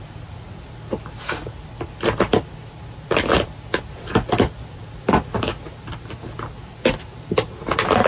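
Plastic slime containers clicking and knocking against each other as they are rummaged through, with irregular rustling.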